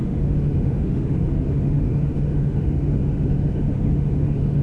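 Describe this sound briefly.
Airplane engine noise: a steady low drone with a constant low hum in it, holding the same level with no rise or fall.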